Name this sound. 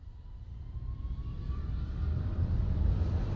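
airplane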